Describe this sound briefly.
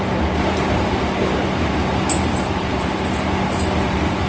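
Commercial kitchen exhaust hood fan running over a gas range: a steady rushing noise with a low hum.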